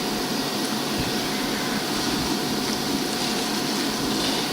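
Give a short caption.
Steady low hiss of room noise with a faint, even hum running through it.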